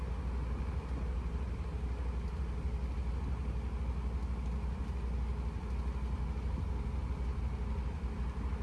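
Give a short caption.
Scania N230UB OmniCity bus's five-cylinder diesel engine running steadily: a low, constant drone with no revving.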